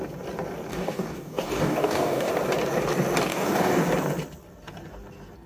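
OO gauge model steam tank locomotive and wagons running on the track: the small electric motor whirring and the wheels rumbling on the rails. It grows louder as the train approaches, then drops away sharply about four and a half seconds in as the train comes to a stand.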